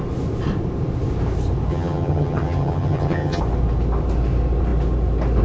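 Running noise of a Tobu 10000-series electric train heard inside its motor car while it rolls slowly: a steady low rumble with faint, scattered clicks and squeaks.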